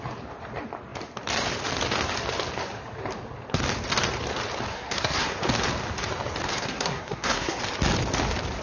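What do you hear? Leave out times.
Aerial fireworks shells bursting in a rapid, dense barrage: a continuous run of booms and crackles.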